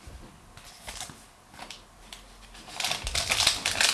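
A few faint handling ticks, then from about three seconds in a trading-card pack's wrapper crinkles and tears as it is ripped open.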